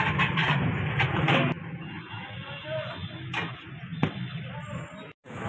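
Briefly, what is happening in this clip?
Busy street-stall background noise with a few sharp clinks of a steel ladle and steel plates.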